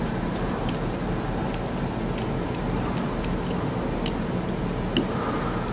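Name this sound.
lock pick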